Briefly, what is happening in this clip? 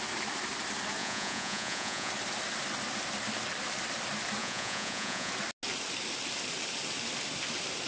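Small forest waterfall, two strands of water falling over rock onto stones and into a shallow pool, making a steady rush.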